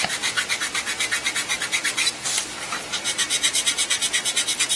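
Small piece of fine sandpaper rubbed quickly back and forth by hand over a painted statue's surface, about seven faint strokes a second with a short break near the middle, smoothing down a rough paint smudge before it is repainted.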